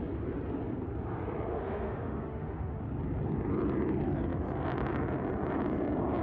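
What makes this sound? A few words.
jet engine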